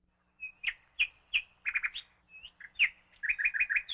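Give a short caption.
Songbird chirping from a looped background recording.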